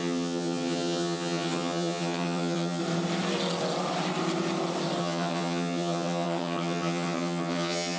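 Several race cars' engines running together as a pack goes by, a steady drone made of overlapping engine notes whose pitch drifts slowly up and down.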